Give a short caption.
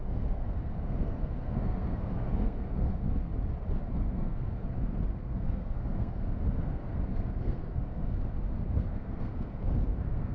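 Kawasaki Versys 650 parallel-twin engine running steadily while riding at road speed, mixed with wind rumbling on the microphone.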